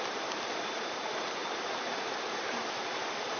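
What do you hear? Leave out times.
Steady rush of a fast-flowing river running over rocks.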